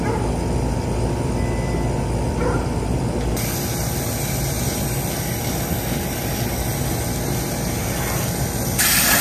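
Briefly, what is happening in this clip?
Work on an air-conditioning condenser during coil cleaning. A few sharp clicks and knocks come in the first part.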